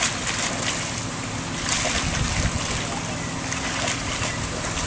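Wind blowing across the camcorder's microphone outdoors: a steady rushing hiss with an uneven low rumble.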